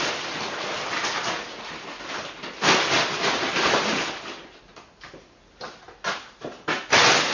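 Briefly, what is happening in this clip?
Things being handled and moved about: three long bouts of rustling and scraping, with a few short knocks between them.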